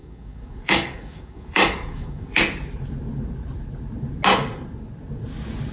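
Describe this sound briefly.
Four sharp clicks of wall light switches being pressed.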